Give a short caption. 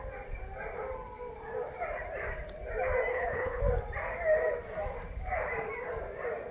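A pack of hunting hounds baying together in chorus, many voices overlapping without a break.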